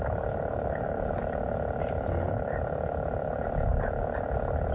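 Steady chorus of frogs calling from the fishponds, a dense unbroken drone, with a few short high chirps near the end.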